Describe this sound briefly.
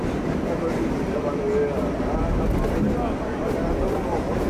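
Running noise heard inside an R68A subway car moving through the tunnel.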